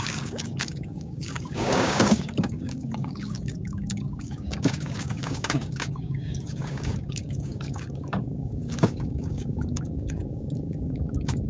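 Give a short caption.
Water sloshing against a small wooden outrigger boat, under a steady low rumble, with scattered light clicks and taps as a longline is hauled in and coiled by hand.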